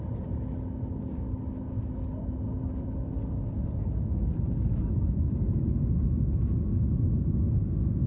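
Boeing 737 MAX 8's CFM LEAP-1B jet engines and airframe rumble, heard from inside the cabin. The rumble grows steadily louder from about halfway through as thrust builds for the takeoff roll.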